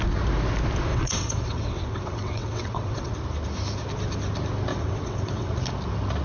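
Pen-style eraser rubbing and scratching lightly on paper, with a sharp click about a second in and a few fainter ticks after.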